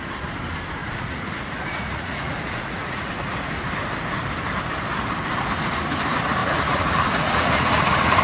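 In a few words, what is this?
miniature train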